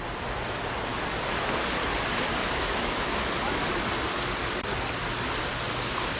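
Steady rush of fast-flowing, churning river water, mixed with wind.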